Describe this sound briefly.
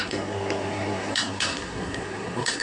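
Metal fork clinking against the inside of a small glass jar of anchovies in oil, about half a dozen sharp, irregular clinks as it prods at fillets stuck together.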